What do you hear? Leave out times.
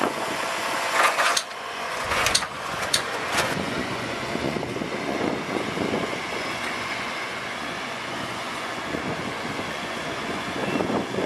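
Bucket truck's International DT466 diesel engine running, with a steady hydraulic whine as the Altec outriggers and boom are worked and occasional sharp clunks.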